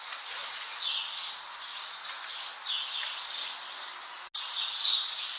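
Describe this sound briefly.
Many small birds chirping at once: a dense, unbroken chorus of short, high chirps over a faint hiss.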